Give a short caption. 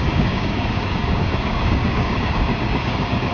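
Container freight train behind an EF210 electric locomotive passing at speed: a steady rumble of wheels on rail.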